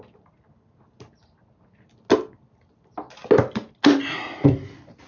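Someone drinking soda from a plastic bottle: gulps and mouth clicks starting about two seconds in, then a louder breathy sound about four seconds in.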